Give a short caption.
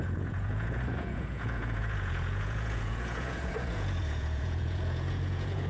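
Street traffic.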